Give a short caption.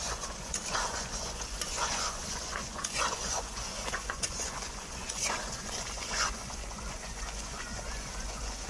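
Spice paste sizzling in oil in a pan as it is fried down and stirred for a rohu fish curry.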